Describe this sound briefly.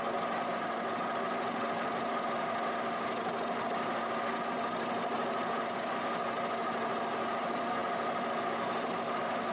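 Giddings & Lewis horizontal boring mill running steadily with a constant machine whine, its milling cutter facing the rough cast-iron base of an old shaper.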